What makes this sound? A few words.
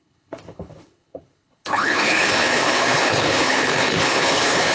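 hand mixer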